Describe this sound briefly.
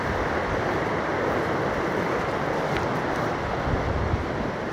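Shallow rocky river rushing in whitewater over and around boulders: a steady rushing noise.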